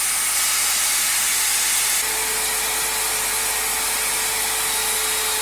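Table-mounted router with a 6 mm bit running at speed, cutting a slot through 18 mm MDF: a steady high-speed motor whine and hiss. Its pitch shifts abruptly about two seconds in.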